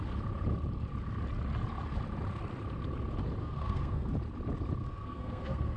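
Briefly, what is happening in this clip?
Wind buffeting the microphone on a fishing boat at sea, over a steady high-pitched hum and water sloshing and splashing along the hull.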